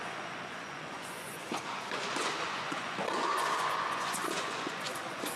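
A tennis racket strikes the ball hard about three seconds in. It is the loudest sound, and it echoes briefly in the indoor court's air dome. A few fainter knocks come before it, and light clicks follow near the end.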